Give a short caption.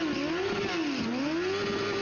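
Sport motorcycle engine held at high revs in a burnout, spinning its rear tyre on the asphalt.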